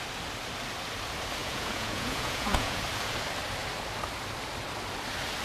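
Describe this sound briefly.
Steady rushing of a mountain creek spilling over boulders in small cascades.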